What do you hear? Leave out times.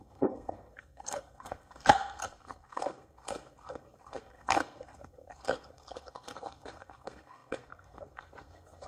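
A Doberman crunching and chewing a piece of vegetable with loud, rapid bites.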